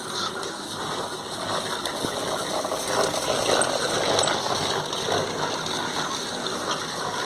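Plastic wheels of a child's tricycle rolling over rough concrete, a steady rattling noise.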